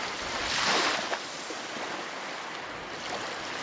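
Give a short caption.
Ocean surf breaking on a rocky shore.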